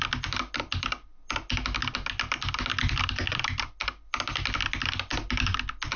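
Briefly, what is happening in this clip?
Typing on an IQUNIX F97 Hitchhiker mechanical keyboard with stock TTC ACE linear switches and PBT KDA-profile keycaps.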